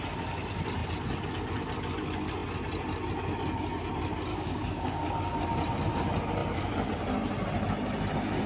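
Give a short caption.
Tractor-driven NJT multi-crop thresher running steadily while threshing green gram, its drum and fans going together with the tractor's engine in one dense mechanical noise.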